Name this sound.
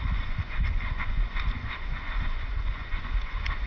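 wind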